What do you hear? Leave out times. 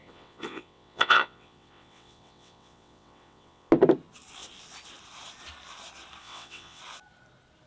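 Kitchenware being handled: a few sharp knocks and clinks, one leaving a brief ringing tone.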